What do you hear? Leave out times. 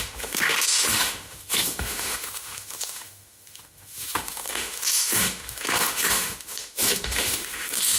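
Glossy slime being stretched, folded and pressed by hand, making sticky crackling pops and clicks.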